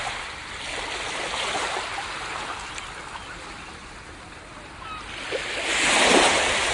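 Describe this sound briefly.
Gentle surf.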